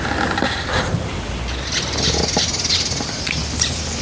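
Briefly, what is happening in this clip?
Small knife and hands working ingredients by hand: scattered sharp clicks and light knocks.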